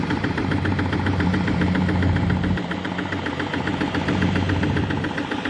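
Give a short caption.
Kubota ZT140 single-cylinder diesel engine of a two-wheel walking tractor running hard under load, hauling a loaded trailer through deep mud, with a rapid, even firing beat.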